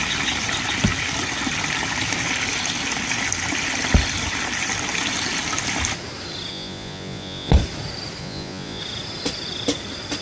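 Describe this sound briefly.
Scattered sharp knocks and taps of a hoe and flat stones as stepping stones are set into a dirt path.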